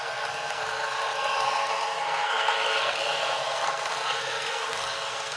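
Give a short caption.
Broadway Limited PRR GG1 model electric locomotive and its passenger cars running fast on model track.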